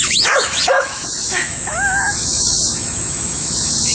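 Beagle puppy giving three sharp yips in quick succession in the first second, then a faint, thin, wavering whine about two seconds in.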